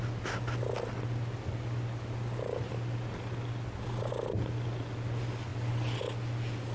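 Domestic tabby-and-white cat purring softly and steadily while cuddled, with a few short chirpy sounds breaking in about four times.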